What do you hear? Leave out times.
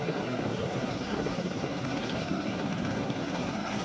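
MV-22 Osprey tiltrotor taxiing, its two proprotors turning with nacelles upright. Loud, steady rotor noise runs over the high whine of its twin Rolls-Royce turboshaft engines.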